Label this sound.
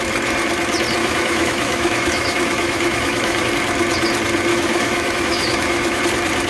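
sewing machine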